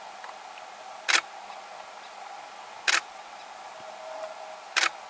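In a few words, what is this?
camera shutter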